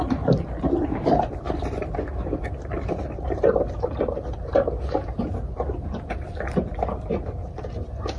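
A horse crunching and chewing apple pieces, in irregular crunches roughly a second apart.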